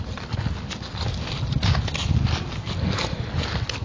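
A horse moving close to the phone: soft hoof steps and rustling in dry leaf litter, with scattered light clicks.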